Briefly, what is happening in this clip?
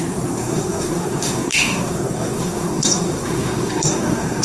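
Kitchen food-preparation sounds: scattered clicks and clinks of a metal spoon, a ceramic bowl and other dishes, some sharper and louder than others, over a steady low hum.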